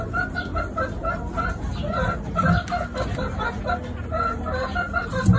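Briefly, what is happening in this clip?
Chickens clucking steadily in a rapid run of short calls, with a few soft low thumps now and then.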